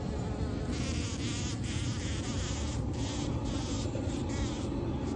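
Bumblebees buzzing at partridge pea flowers, a steady drone that swells and fades in several bursts. This is the buzzing of bees buzz-pollinating the blossoms, shaking the pollen loose.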